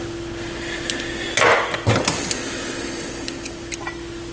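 Light handling noises of a turntable cartridge and headshell being worked with a small screwdriver: a short rustling noise about one and a half seconds in, then a few faint clicks, over a steady faint hum.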